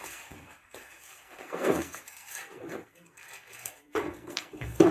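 Knocks and clatter of hard objects being handled and set down: a few separate bumps, the loudest shortly before the end.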